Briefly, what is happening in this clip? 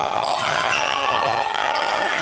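Basketball bouncing on an indoor court floor during a game, with repeated dribbles and thuds. Indistinct voices call out throughout, echoing in a large gym hall.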